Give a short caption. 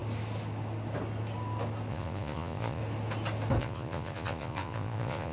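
A steady low hum.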